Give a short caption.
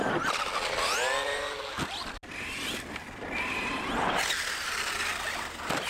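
Electric RC trucks running hard, their motors whining up and down in pitch with the throttle, over and over.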